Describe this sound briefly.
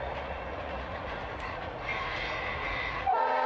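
Diesel freight locomotive running as it switches cars on a siding.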